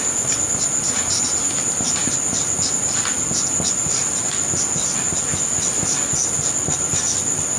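Whiteboard marker writing on a whiteboard: faint, irregular short squeaks and scratches of the pen strokes.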